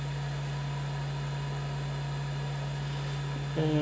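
Steady low hum with a faint hiss from an idle, powered-on FlashForge Dreamer 3D printer. A man's voice starts near the end.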